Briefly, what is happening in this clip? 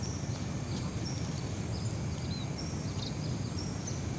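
Outdoor ambience: a steady low background rumble with many short, high chirps from small animals throughout, and a few faint clicks.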